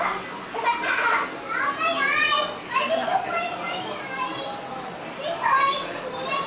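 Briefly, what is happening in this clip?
Several children's voices at once, talking and calling out over one another, high-pitched and busy.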